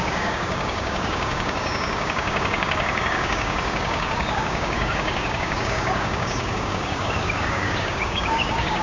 dawn in Munnar - over the valley 6
This was it. Hope you like this audio trip over the valley of Munnar